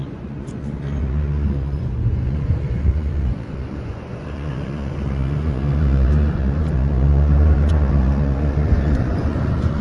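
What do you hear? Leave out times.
A motor vehicle running close by.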